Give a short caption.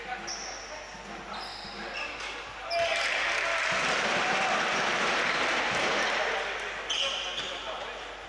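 Basketball game sounds in a gym hall: a ball bouncing on the hardwood and sneakers squeaking.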